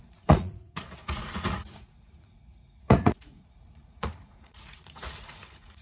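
Groceries being unpacked onto a kitchen counter: plastic bags and packaging crinkling, with three sharp knocks as items are set down, the loudest about three seconds in.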